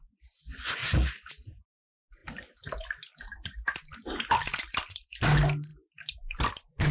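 Glittery slime squeezed and kneaded by hand, making wet squelches and squishes in irregular bursts. The loudest squelches come about five and a half seconds in and near the end.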